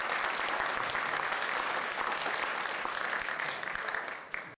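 Concert audience applauding, tapering slightly before cutting off abruptly near the end.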